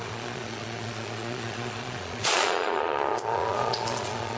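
A 9mm pistol shot with low-powered frangible ammunition about halfway through, and the steel target clanging as it is hit, ringing for about a second. A steady low hum runs underneath.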